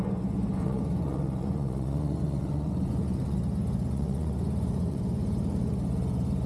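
Touring motorcycle's engine idling steadily, a low-pitched, even running sound.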